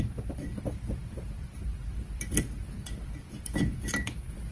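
A few faint, sharp metallic clicks and ticks: needle-nose pliers and a small pin knocking against a Holley 2-barrel carburetor body as the pin is dropped into place.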